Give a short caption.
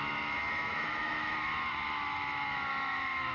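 Kawasaki Z750's inline-four engine at track speed with heavy wind and road rush.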